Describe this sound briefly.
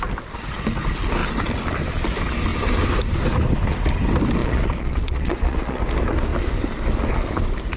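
Mountain bike riding fast down a dusty, rocky dirt trail: tyres rolling over dirt and stones, and the bike rattling and knocking over bumps, with wind buffeting the microphone.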